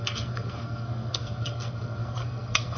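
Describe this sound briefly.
Close-up mouth sounds of someone eating sauced chicken wings: scattered wet lip smacks and chewing clicks, a few sharper ones, over a steady low hum.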